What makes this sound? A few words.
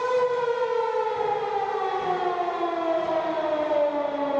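siren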